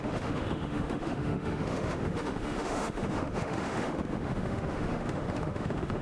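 Heavy wind buffeting the microphone on a motorcycle ridden at speed, over the steady running of its small single-cylinder engine.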